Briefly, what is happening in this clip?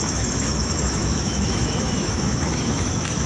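A steady, high-pitched chorus of insects trilling without a break, over a low background rumble, with a few faint clicks.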